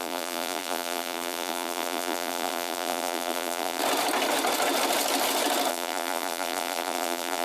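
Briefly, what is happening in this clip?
A Bernina sewing machine free-motion stitching. After a few light clicks from handling the fabric.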